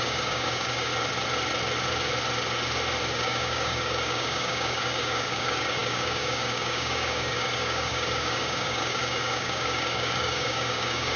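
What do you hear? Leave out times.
Super 8 film projector running: a steady mechanical hum with several fixed tones and an even, unchanging level throughout.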